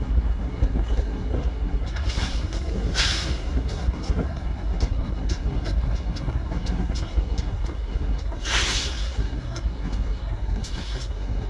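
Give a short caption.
BNSF freight train diesel locomotives rolling past: a quieter, more distant train rumble.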